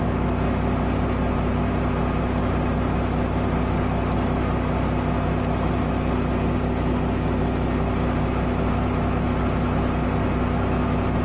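Gator Tail GTR40XD 40-horsepower surface-drive outboard mud motor running steadily, pushing a Gator Tail 1848 aluminium boat along at speed, with water rushing along the hull. The engine note holds an even pitch and fades out at the very end.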